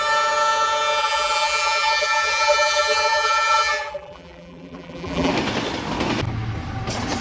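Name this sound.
train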